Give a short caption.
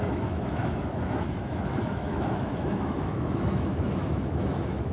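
A manifest freight train's cars rolling past close by: a steady rumble and rattle of steel wheels on rail, with the clickety-clack of wheels crossing rail joints.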